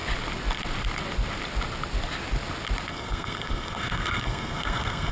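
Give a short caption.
Skis shuffling slowly through deep powder snow, faint, with scattered small clicks and taps of skis and poles.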